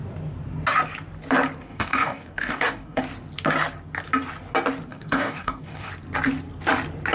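Stainless steel slotted spatula stirring thick curd into soaked poha in a nonstick kadai, scraping and knocking against the pan about twice a second. The strokes start about a second in.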